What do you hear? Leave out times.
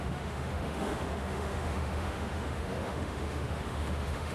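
Calm sea washing against a rocky shore, with a few small splashes over a steady low rumble.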